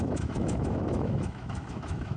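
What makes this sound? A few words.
aircraft engine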